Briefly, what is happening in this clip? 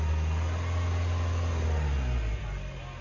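Subaru flat-four engine in a VW bay window bus running steadily.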